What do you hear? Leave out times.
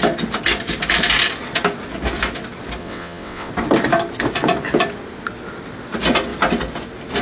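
Scattered clicks, knocks and rattles of hands and tools working wiring and banana jacks loose from an oscilloscope's sheet-metal chassis, coming in irregular busy spells, with a few short pitched squeaks among them.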